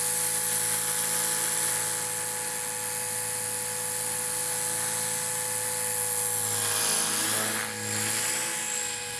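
A Blade 300X electric RC helicopter flying in idle-up: a steady high whine from its E-flite 320 brushless motor and drivetrain, with the rotor sound over it. Between about six and a half and eight seconds in, the pitch dips and wavers and the sound briefly drops as the helicopter is thrown through manoeuvres.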